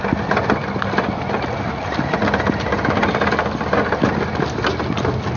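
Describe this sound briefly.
Brushless electric motor of a CEN F450 RC truck on a 2S battery whining as the truck drives over sand, with the tyres crunching and scattered small clicks.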